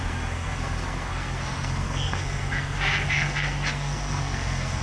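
Ducks quacking, a quick run of about five calls some two and a half seconds in, over a steady low hum.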